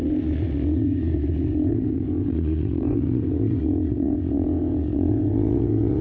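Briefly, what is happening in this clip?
Suzuki LT-Z400 sport quad's single-cylinder engine ridden hard, heard from the rider's seat: the revs climb, drop back at gear changes, and climb again several times.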